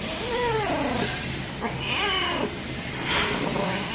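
Black-and-white domestic mother cat meowing three times, each call drawn out and falling in pitch.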